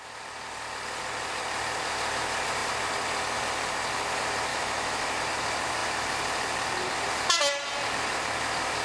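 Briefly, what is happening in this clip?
A Class 66 diesel-electric locomotive's EMD two-stroke V12 engine running as the locomotive draws in.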